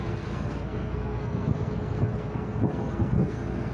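Tour boat's engine running with a steady low hum while the boat cruises along the river, with a few faint voices in the background.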